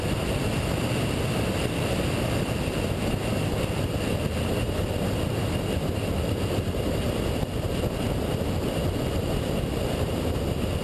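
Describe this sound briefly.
2007 Ford Shelby GT500's supercharged 5.4-litre V8 cruising at a steady speed, its drone mixed with wind and road noise. The sound stays even, with no revs rising or falling.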